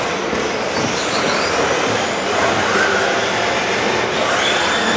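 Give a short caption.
Several electric radio-controlled model cars lapping a carpet track, their motors whining up and down in pitch as they accelerate and brake, over a steady hiss of tyres on carpet. The sound echoes in a large hall.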